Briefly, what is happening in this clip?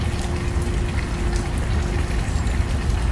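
Large garden fountain's water falling and splashing steadily into its basin, with many small drips and splashes.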